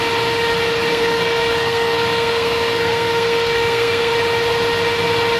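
Computer CPU fan running steadily: an even whoosh of air with a constant hum.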